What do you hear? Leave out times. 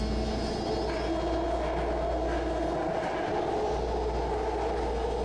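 BART train running at speed, heard from inside the passenger car.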